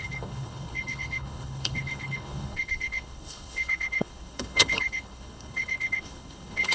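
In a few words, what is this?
car chime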